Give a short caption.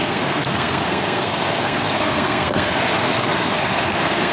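Steady, even background hiss.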